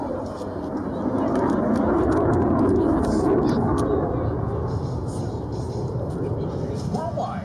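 Piston engines of a formation of WWII propeller fighters flying past, including a twin-boom P-38 Lightning: a low drone that swells to its loudest about two and a half seconds in, then fades.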